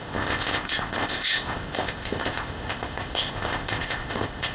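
Metal cans being handled and set down on a plastic bin: a few sharp clicks and knocks, the two loudest about one and one and a half seconds in, with softer taps after.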